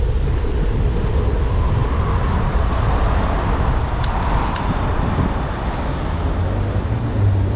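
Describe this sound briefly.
Road traffic heard from a bicycle in city streets.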